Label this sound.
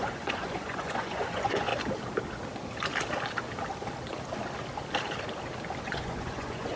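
water lapping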